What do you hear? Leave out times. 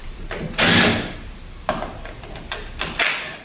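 Hand tools loosening the valve-body bolts on a Nissan RE4R01A automatic transmission.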